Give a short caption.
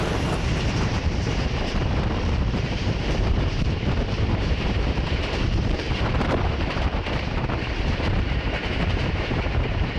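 Pakistan Railways train running at speed, heard from on board: a steady, loud rumble of wheels on the rails.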